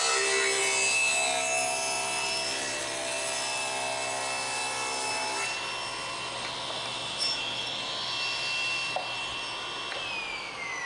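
Table saw ripping a 30-degree bevel along a long board of western red cedar. About halfway through the cut ends and the blade spins free with a steady whine. Near the end the saw is switched off and the whine falls as the blade coasts down.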